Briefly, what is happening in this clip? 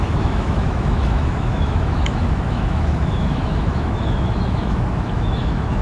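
Steady low rumble of background traffic, with faint short chirps of birds scattered through it.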